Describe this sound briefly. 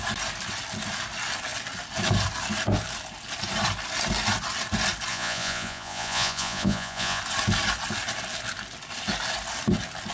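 A plastic bag worn over a hand crinkling steadily as it kneads a ground-meat and chopped-vegetable mixture in a stainless steel bowl, with occasional thumps.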